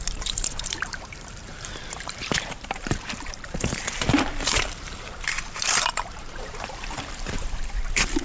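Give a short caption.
Shallow rock-pool water splashing and trickling, with scattered knocks and rustles as wet seaweed and stones are moved by hand.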